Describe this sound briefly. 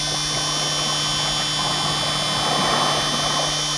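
Steady electrical hum with a high whine, the old camcorder recording's own noise, under soft intermittent splashing of water from an African elephant wading in a river.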